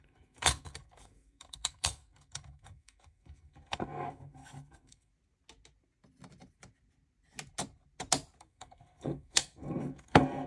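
Plastic covers and sheet-metal chassis of a Dell OptiPlex 7010 USFF computer clicking and clacking as the internal covers are fitted back into place: many sharp clicks, with short scraping sounds about four seconds in and again near the end.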